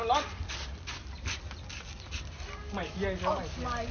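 Burning straw pile crackling with irregular sharp snaps, under voices at the start and again near the end.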